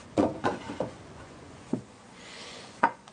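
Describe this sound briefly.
A thick wooden plank being shifted on wooden trestles: a series of wooden knocks and thumps.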